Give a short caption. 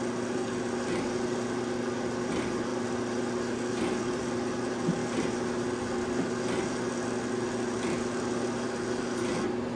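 Brass mechanical clock movement running without its pendulum.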